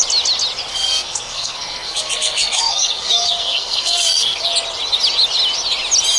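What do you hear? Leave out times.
American goldfinches twittering: a continuous run of quick high chirps and trills.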